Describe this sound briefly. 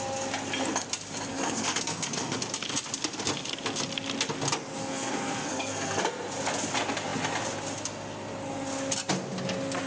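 Brokk 180 remote-controlled demolition robot working its grapple: a steady hydraulic hum runs throughout, while broken concrete chunks clatter, scrape and knock as they are grabbed and dropped into a steel bin.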